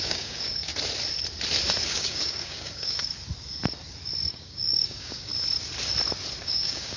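An insect chirping in a steady high pulse about twice a second, over rustling and a few sharp clicks.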